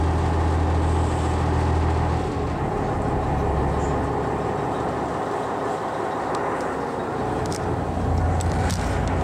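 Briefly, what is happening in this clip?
A sightseeing boat's engine running with a steady low hum, heard from on board over water and hull noise.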